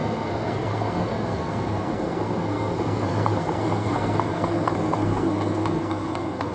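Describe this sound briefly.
ScotRail Class 320 electric multiple unit running past close by, with a steady electric hum that grows louder.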